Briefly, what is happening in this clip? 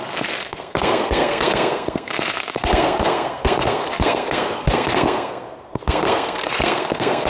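An aerial fireworks cake firing a run of shots.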